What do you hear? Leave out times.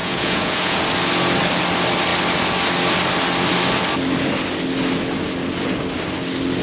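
Small dinghy outboard motor running steadily with wind and water noise.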